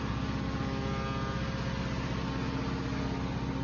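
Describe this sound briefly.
Industrial machinery running with a steady low hum and drone.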